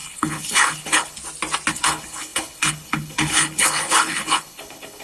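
Metal spoon scraping and clicking against a small nonstick pan in quick repeated strokes, stirring dried mint into hot oil, with one sharper click about two seconds in.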